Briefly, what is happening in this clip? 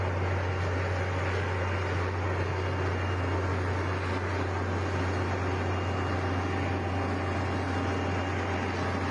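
Rotary snow blower running steadily while it clears the road: a constant deep engine drone with a steady hiss of noise over it.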